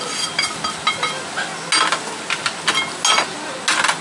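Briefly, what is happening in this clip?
Spatula scraping and clinking against a frying pan and serving plate as cooked food is scooped out: scattered light scrapes and clicks.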